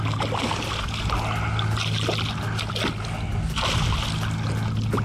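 Water splashing as a hooked Spanish mackerel thrashes at the surface beside a kayak, in a few short splashes, the biggest about three and a half seconds in. A steady low hum runs underneath.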